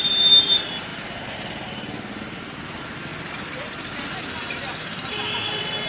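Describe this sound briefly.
Open-street ambience from a live outdoor microphone: a steady bed of traffic noise with faint background voices.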